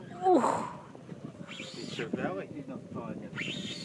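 Mostly voices: a loud exclamation of "ooh" about half a second in, then fainter talk over a low, steady background noise.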